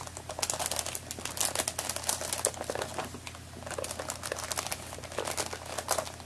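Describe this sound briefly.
Long fingernails scratching and tapping on a cellophane-wrapped cardboard tea box, the wrapping crinkling under many quick, irregular strokes.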